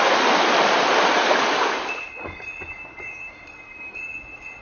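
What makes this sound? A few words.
stream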